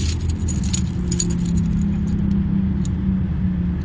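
Metal chains or jewelry jangling and clinking, thickest in the first second or so and then in scattered clicks, over a steady low hum.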